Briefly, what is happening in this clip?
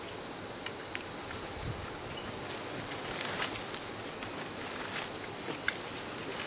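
A steady, high-pitched insect chorus, a continuous shrill drone, with a few scattered sharp clicks or knocks.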